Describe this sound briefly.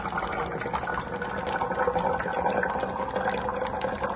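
Water draining in a swirling vortex through a plastic tornado-tube connector from one upturned 2-liter bottle into another, a steady pouring rush whose pitch slowly rises as the lower bottle fills.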